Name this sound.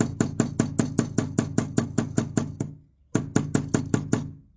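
hammer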